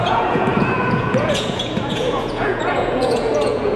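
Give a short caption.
Game sound from a gym: a basketball dribbling on a hardwood court, with scattered sharp knocks and faint voices from players and spectators echoing in the hall.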